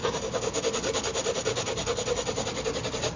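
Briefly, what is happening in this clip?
Graphite pencil shading on sketchbook paper: rapid back-and-forth scribbling strokes in two long bouts.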